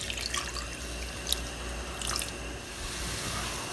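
Water poured from a small glass bowl onto granulated sugar in a nonstick pan, a short splashing trickle at the start. It is followed by faint wet scraping with a sharp click or two as a spatula stirs the sugar and water into syrup.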